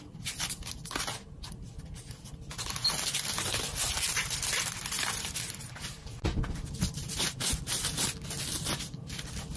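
Aluminium foil crinkling as hands handle foil-wrapped cream-horn cone moulds, then plastic wrap crackling and rustling as it is peeled off a block of pastry dough. The rustling comes in irregular strokes, busiest in the middle of the stretch.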